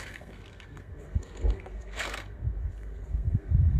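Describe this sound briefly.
Dry cat kibble pouring from a plastic bottle onto paving stones in two short rattling pours, with cats crunching the dry food.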